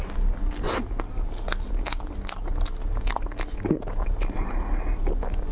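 Close-miked bites and chewing of a thick layered cake, a run of sharp crunches and crackles.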